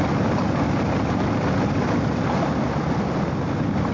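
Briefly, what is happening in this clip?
Harley-Davidson motorcycle on the road at a steady speed: a low engine drone under a rush of wind over the microphone, even throughout.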